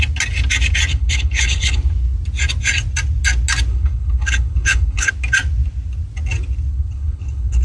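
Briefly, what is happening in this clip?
Back of an X-Acto knife scraping degraded mirror-damping foam off a Nikon F3's mirror box: faint, quick scraping strokes in two runs.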